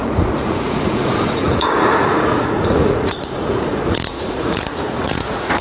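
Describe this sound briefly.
Hand ratchet wrench clicking in repeated bursts of strokes as the light bar's mounting bracket bolts are tightened.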